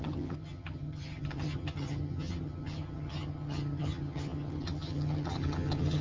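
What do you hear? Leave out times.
Ratchet wrench clicking in quick runs of strokes, tightening the nuts that hold the awning to its mounting bracket, over a steady low hum.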